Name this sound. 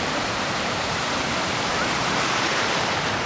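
ocean waves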